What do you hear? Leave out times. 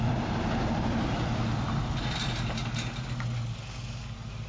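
Pickup truck engine running as it tows a utility trailer.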